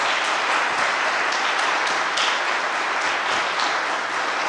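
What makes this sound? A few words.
audience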